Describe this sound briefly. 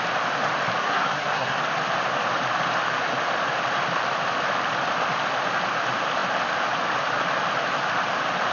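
Steady rush of a creek pouring over small rock cascades.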